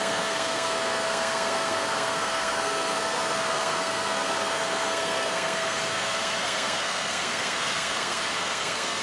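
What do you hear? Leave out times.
Helicopter in flight heard from inside the cabin: a steady rushing drone with a few even whining tones running through it.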